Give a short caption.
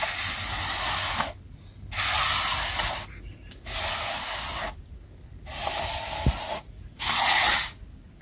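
Hand trowel scraping across wet cement as a fresh floor is smoothed.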